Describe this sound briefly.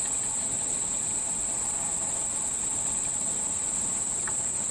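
Steady, high-pitched chorus of insects buzzing without a break, with a few faint ticks.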